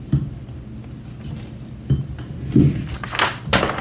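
Pages of a picture book being handled and turned: a soft bump about two and a half seconds in, then two brief paper rustles near the end.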